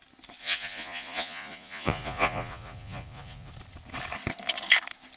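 Car tyres crunching and crackling over snow-covered road, heard from inside the car, with irregular clicks and a low rumble for a couple of seconds midway.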